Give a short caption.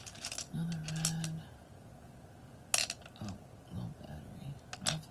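Wet, polished beach stones clicking and clacking against one another as they are picked up and shuffled in a pile, in several quick clusters of knocks.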